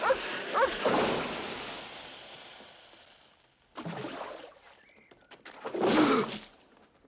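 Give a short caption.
A rocket pack hissing.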